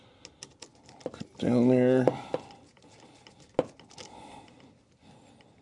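A screwdriver working the terminal screws of a household wall outlet: small scattered clicks and scrapes of metal, with one sharper click a little before four seconds in. About two seconds in, a man gives a short hum or grunt at one steady pitch, the loudest sound here.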